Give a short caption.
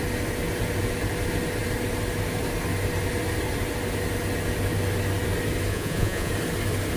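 Steady mechanical hum with a constant tone.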